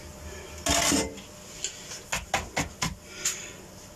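Small stainless-steel seasoning cups clinking and knocking on a tiled counter as they are handled: one louder bump about a second in, then a quick run of about six light clinks.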